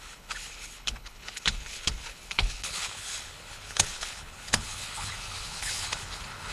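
A scattered run of sharp clicks and knocks, seven or eight of them at irregular spacing over about four seconds, over a faint steady hiss.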